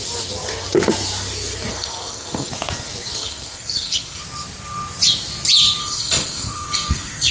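Small birds chirping in short, repeated calls in the second half, with a few light knocks and snaps in the first half as bean pods are picked and dropped into a plastic bowl, the loudest about a second in.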